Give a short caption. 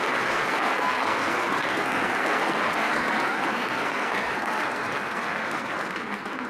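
Audience applauding.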